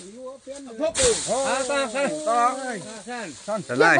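Voices talking, with a sudden hissing burst about a second in that fades away over the following second.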